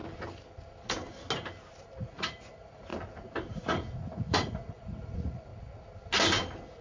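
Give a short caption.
A string of sharp clicks and knocks from a horse trailer's main divider being fitted back in place and latched.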